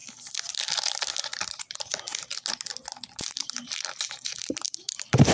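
Foil Pokémon card booster pack wrapper crinkling and tearing as it is pulled open by hand, a stream of small crackles, louder for a moment near the end.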